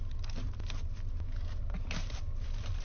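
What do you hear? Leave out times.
Plastic grocery bags and food packaging crinkling and rustling as groceries are packed into a portable chest fridge, over a steady low rumble.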